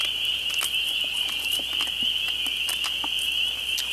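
A steady, high-pitched insect chorus trilling without a break, with a few short, sharp crackles of dry, charred leaves being handled.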